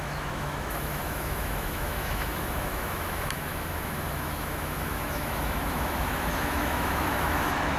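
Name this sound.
steam locomotive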